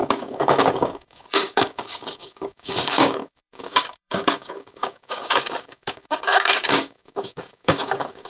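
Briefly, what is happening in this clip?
Rustling and tearing of a Kinder Surprise egg's foil wrapper by hand, in irregular bursts with a few sharp snaps and clicks.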